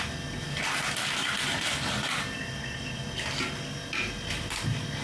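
Plastic biscuit packet crinkling as chocolate biscuits are pulled out, with a few light clicks and taps of biscuits being set into a metal dish; the crinkling is densest a second or two in.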